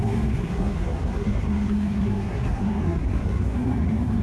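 Dennis Trident double-decker bus running, heard from inside the lower deck: a steady low engine rumble with a droning tone that rises briefly about two and a half seconds in and then settles.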